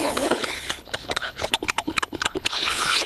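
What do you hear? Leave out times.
Close-up, loud eating sounds of cooked turtle and its eggs eaten by hand: wet smacking, chewing and slurping in a dense run of clicks.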